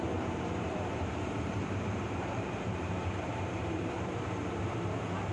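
Interior running noise of an MTR M-Train metro car: a steady, even rumble with a strong low hum as the train travels through the Island Line tunnel.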